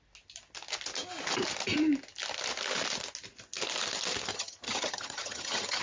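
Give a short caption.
Paper wrapping being crinkled and torn open as a wrapped book is unwrapped: a few light rustles.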